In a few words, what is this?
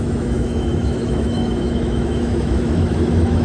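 car engine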